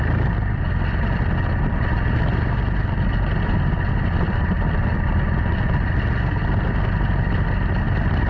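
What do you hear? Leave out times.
Single-cylinder Briggs & Stratton Animal engine of a quarter midget race car running steadily, heard from on board.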